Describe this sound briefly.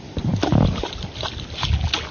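Fishing rod and spinning reel being handled as the rod tip is twitched to jiggle the float rig.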